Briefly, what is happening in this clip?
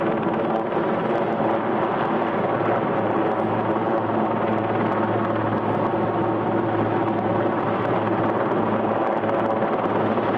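Helicopter flying overhead, its rotor and engine making a loud, steady drone with a set of constant tones.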